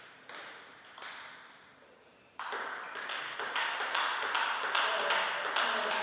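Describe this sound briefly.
Table tennis ball being hit back and forth in rallies.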